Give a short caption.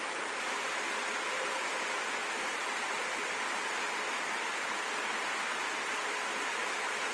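Steady rushing of a nearby stream, an even hiss of water with no change throughout.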